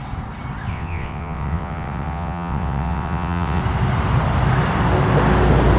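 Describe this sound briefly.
A passing vehicle.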